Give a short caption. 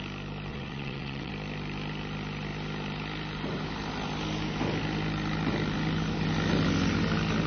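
Diesel farm tractor pulling two trailers loaded with sugarcane, its engine running at a steady pitch.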